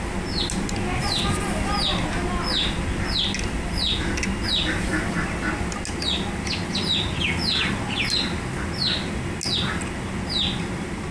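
A bird chirping over and over, short high notes that fall in pitch, roughly one or two a second. A few sharp clicks stand out, the loudest about half a second in and near the end.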